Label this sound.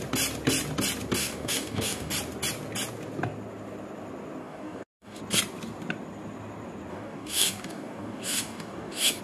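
air pump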